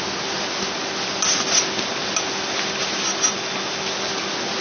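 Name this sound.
knitting needles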